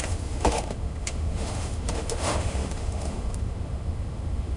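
Clear plastic film on a rolled diamond painting canvas rustling and crinkling faintly as the canvas is handled and unrolled, mostly in the first few seconds, over a low steady hum.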